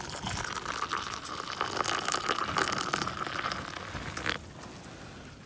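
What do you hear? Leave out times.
Canister gas stove (MSR Pocket Rocket 2) hissing steadily under a pot of boiling water.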